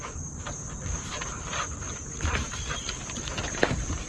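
Basset hounds tugging at a flirt pole's rope toy: irregular scuffs and clicks on a wooden deck, with a sharper knock near the end, over a steady high-pitched drone of crickets.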